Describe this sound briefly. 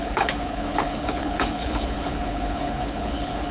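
Opened-up Epson L3110 inkjet printer mechanism running with a steady motor hum.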